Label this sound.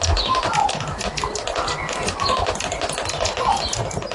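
pencil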